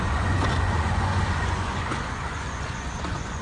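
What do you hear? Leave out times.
Supercharged 3.8-litre V6 of a 2011 Jeep Wrangler idling with a steady low hum.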